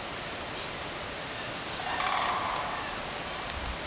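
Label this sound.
sandhill crane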